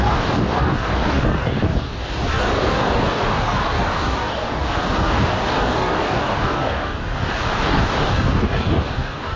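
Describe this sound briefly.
Small waves washing and breaking on a sandy beach, with wind buffeting the microphone as a steady rumble, and scattered voices of beachgoers.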